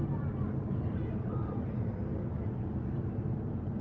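Outdoor crowd ambience: indistinct chatter of people walking nearby over a steady low rumble.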